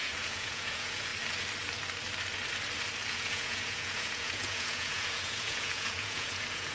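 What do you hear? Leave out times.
Chicken, egg and rice-noodle stir-fry sizzling steadily in a frying pan as it is stirred and tossed with a spatula, with a few sharp ticks of the spatula against the pan.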